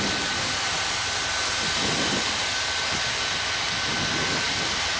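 Steady cabin noise of a Piper PA-28-151 Cherokee on final approach with a little power on: its four-cylinder Lycoming engine and propeller heard as an even hiss, with a thin steady whine above it.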